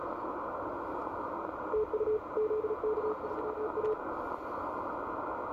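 Shortwave receiver hiss on the 17 m band from an Icom IC-7600 transceiver in CW mode, with a short string of Morse code at one steady pitch keyed over it about one and a half seconds in, lasting about two seconds.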